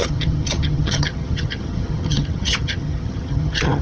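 Scissors snipping through a strip of fabric: a run of faint, short snips, with a slightly louder one near the end.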